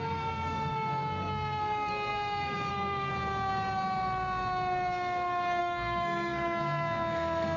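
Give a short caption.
Fire engine siren.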